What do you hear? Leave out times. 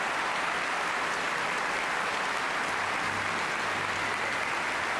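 Large concert-hall audience applauding, starting suddenly the moment an orchestral piece ends and holding steady.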